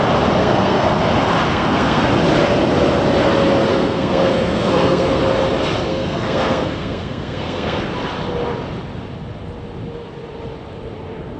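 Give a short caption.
Boeing 747-8 freighter's four GE GEnx-2B turbofans on landing approach, flying past.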